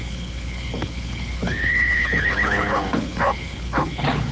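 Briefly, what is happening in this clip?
A horse whinnying.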